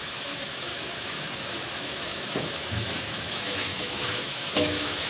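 Chopped tomatoes and spice paste sizzling in a metal kadai while a spatula stirs them through the pan, with two sharper spatula strikes against the pan about four and a half seconds in.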